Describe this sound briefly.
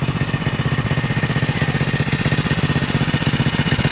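Cyclekart's small single-cylinder engine running loud as the kart comes close.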